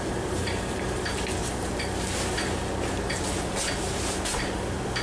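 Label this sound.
ticking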